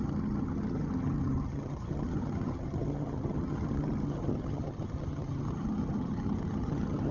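Indian Springfield Dark Horse cruiser's V-twin engine under full throttle, accelerating hard: the engine note climbs, breaks off at an upshift about one and a half seconds in, and climbs again in the next gear near the end, with wind rush in between.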